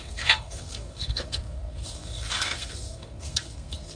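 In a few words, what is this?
dry leaves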